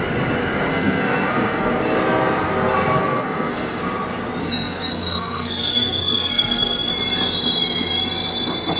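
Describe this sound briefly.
NJ Transit commuter train rolling slowly past close by.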